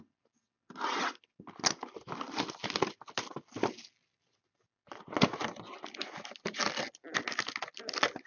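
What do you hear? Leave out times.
Trading card packaging being torn open and handled.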